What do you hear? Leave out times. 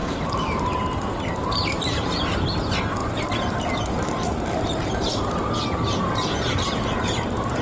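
Birds chirping and calling faintly: many short chirps throughout, with a few longer warbling calls, over a steady low rumble of outdoor background noise.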